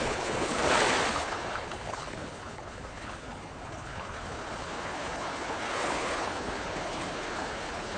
At the beach, Sound of the waves
Zoom H6+ Rode NT4
福建省, Mainland - Taiwan Border, 14 October 2014